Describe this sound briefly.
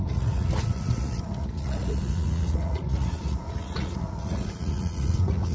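Small battery-powered air compressor running steadily while a Viper Pro X trigger airbrush sprays primer with a steady hiss; the airbrush is shooting well on the small repair.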